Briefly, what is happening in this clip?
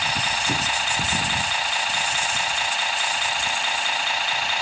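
Radio-controlled model construction vehicle's engine sound, a steady idle that holds one pitch throughout.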